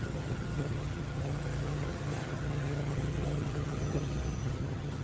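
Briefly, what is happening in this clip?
City road traffic heard from a moving motorbike.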